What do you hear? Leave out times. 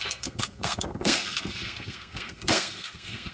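Rifle shots on a range.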